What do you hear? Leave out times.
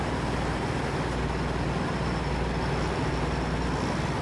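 Steady diesel drone of semi trucks running in a truck stop lot.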